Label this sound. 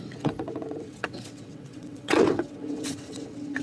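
thump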